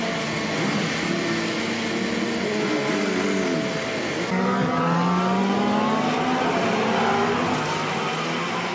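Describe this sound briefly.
Onboard sound of a Formula One car's 1.6-litre V6 turbo-hybrid engine revving up and falling back through gear changes.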